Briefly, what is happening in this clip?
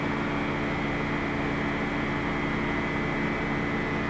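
Aircraft carrier machinery running: a loud, steady mechanical drone with several constant hum tones.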